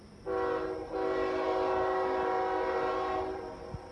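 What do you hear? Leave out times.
A train horn sounding a chord of several steady tones.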